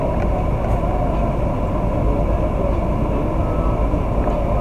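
Steady low rumble and hum inside a minivan's cabin with the engine running.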